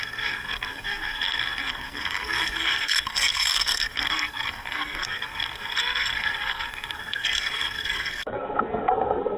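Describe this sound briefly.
Scraping and rustling with sharp clicks and knocks, picked up underwater through the housing of a camera rig drifting over the seabed.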